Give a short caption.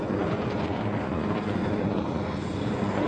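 Jet noise from an F-22 Raptor's twin Pratt & Whitney F119 afterburning turbofans as the fighter manoeuvres overhead: a loud, steady rush.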